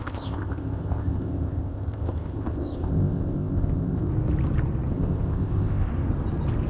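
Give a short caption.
Stand-up paddle board moving along a river: the paddle dipping, water splashing and trickling around the board, over a steady low rumble.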